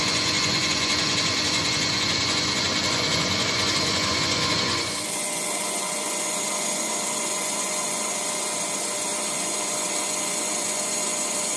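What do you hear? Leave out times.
Boxford BUD lathe running steadily while a boring bar cuts out the bore of a brass tank blank, with several steady whine tones over the machining noise.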